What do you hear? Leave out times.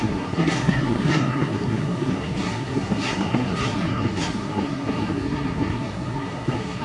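Electric commuter train running past, a steady rumble of wheels on rail with many sharp clicks as the wheels cross rail joints and points.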